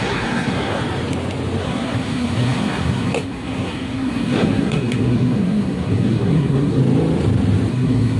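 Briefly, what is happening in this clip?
Metal spoon scraping and clinking on a plate as flour is worked into raw chicken pieces by hand.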